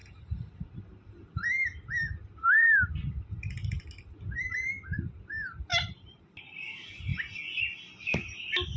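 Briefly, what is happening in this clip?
Rose-ringed (Indian ringneck) parakeet giving a string of short whistled chirps, each a brief note that rises and falls.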